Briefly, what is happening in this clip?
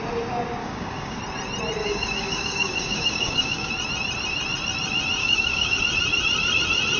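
Class 350 Desiro electric multiple unit pulling away and accelerating. Its traction equipment gives a high whine of several tones that rise slowly in pitch and grow louder as it speeds past.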